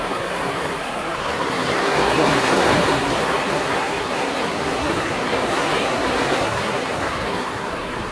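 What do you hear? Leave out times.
Sea swell breaking and washing against shoreline rocks.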